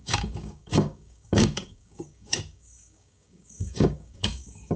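Sharp clicks and knocks as the parts of a Daisy Avanti 753 air rifle are handled and fitted together, about seven at uneven spacing.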